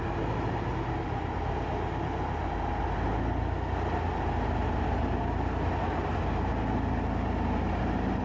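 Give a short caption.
Diesel engine of an eight-wheeled trial truck running steadily under load as the truck crawls up a dirt slope.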